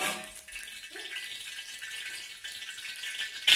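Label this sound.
spatula on wok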